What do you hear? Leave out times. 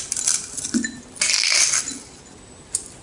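A dry block of Hao Hao instant noodles crackling as it is crushed and crumbled between fingers, with the broken fragments falling into a glass bowl.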